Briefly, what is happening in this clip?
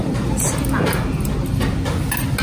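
Metal cutlery clinking against bowls and plates during a meal.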